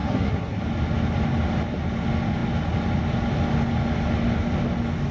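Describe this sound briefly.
Truck engine and road noise heard inside the moving cab: a steady low drone that holds an even pitch throughout.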